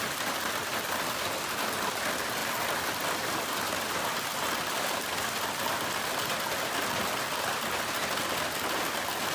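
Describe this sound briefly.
Heavy hailstorm: countless hailstones pelting a pickup truck, plastic wheelie bins and the ground in a loud, steady, dense clatter.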